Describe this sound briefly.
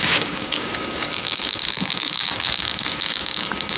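Rustling, crinkling, scratchy noise in two spells, with a few light knocks, during handling and movement around the pet rats' pen.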